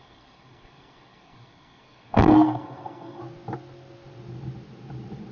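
A single shotgun shot about two seconds in, heard from the gun-mounted camera, followed by a brief metallic ringing; a few faint knocks follow, and a sharper knock comes at the very end.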